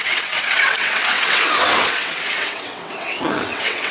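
Small battery motor of a toy James train engine whirring as it runs on plastic track, with a sweep falling in pitch about three and a half seconds in.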